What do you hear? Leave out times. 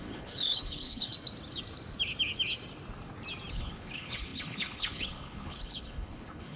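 Songbirds chirping and trilling in several quick bursts of calls.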